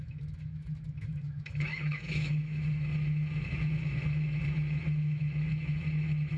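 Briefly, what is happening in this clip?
Brisca F1 stock car's V8 engine idling steadily while the car sits stationary.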